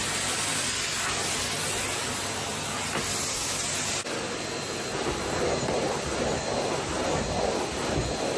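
Henry tub vacuum cleaner running, a steady hissing suction noise. It breaks off abruptly about four and a half seconds in and comes back rougher and more uneven as the wand is worked over the carpet.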